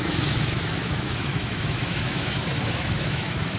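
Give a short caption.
Street traffic.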